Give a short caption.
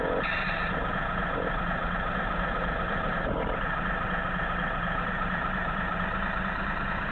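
Radio-controlled model trucks running, a steady mechanical hum of their electric drive and gears.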